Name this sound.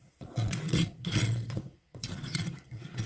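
toy car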